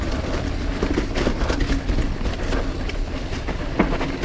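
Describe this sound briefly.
Mountain bike riding over rough trail: tyres rolling through leaves, dirt and roots, with the bike rattling and clicking over the bumps and a steady low rumble underneath.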